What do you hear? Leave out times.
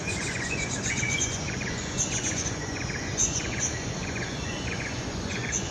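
Mountain stream running steadily over rocks, with birds calling over it.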